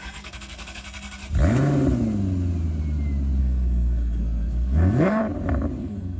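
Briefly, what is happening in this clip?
2006 Maserati Quattroporte Sport GT's naturally aspirated 4.2-litre V8 cold-starting.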